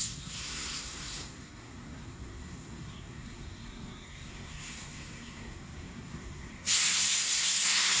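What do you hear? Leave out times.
Compressed air venting from a standing electric commuter train.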